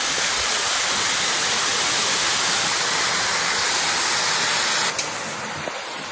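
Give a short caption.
Steady rush of water from small waterfalls pouring over rock into a stream pool.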